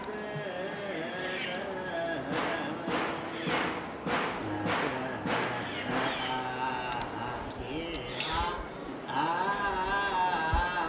Fortress of Kusquam/Qusquam, Gonder, Ethiopia - Lone man singing at Qusquam in Gondar, Ethiopia
In this noisy recording, we find a lone man singing to himself outside the Church of St. Mary, which lies within the Qusquam fortress complex in Gondar, Ethiopia.
አማራ ክልል, ኢ.ፌ.ዲ.ሪ.